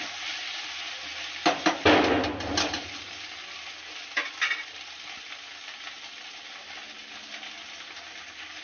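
Chopped okra frying in a kadhai with a steady sizzle. About one and a half seconds in, a metal spatula clatters and scrapes against the pan for about a second, then a couple of clicks. After that the sizzle carries on more softly.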